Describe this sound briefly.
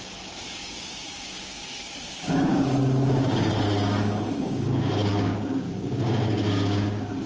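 CNC double-spindle horizontal boring machine at work: a steady hiss of coolant spray.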